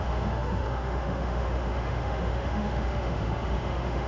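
Steady low rumble of a truck's engine idling, heard from inside the cab.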